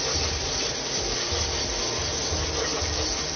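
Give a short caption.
Wooden spatula scraping and stirring thick masala paste and chili powder around a non-stick pot in repeated strokes, over a steady sizzle of the paste frying in oil.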